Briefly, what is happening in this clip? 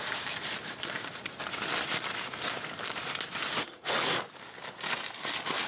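Crinkling and rustling of an inflatable sleeping pad's nylon fabric as it is unrolled and handled, with sharp crackles.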